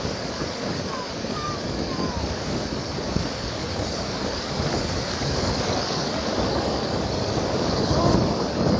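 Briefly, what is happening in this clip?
Surf breaking and washing up the beach, with strong wind buffeting the microphone.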